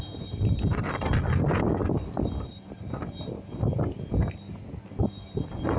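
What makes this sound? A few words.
wind noise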